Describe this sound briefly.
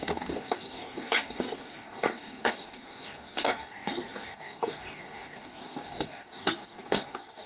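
Wooden boards and a plastic corner clamp being handled on a wooden workbench: irregular knocks and clacks of wood set down and slid into place.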